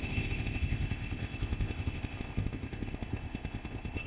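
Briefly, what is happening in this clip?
A vehicle's engine idling steadily.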